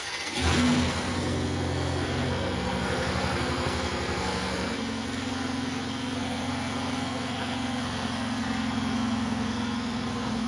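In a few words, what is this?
car engine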